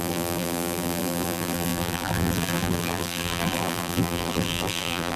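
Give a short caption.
Chevrolet Colorado ZH2 fuel-cell pickup's off-road tyres rolling slowly through muddy water and over rocks.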